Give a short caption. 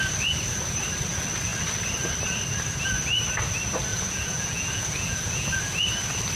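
Many coqui frogs calling their short two-note "co-qui" over and over, overlapping, above a steady high whine.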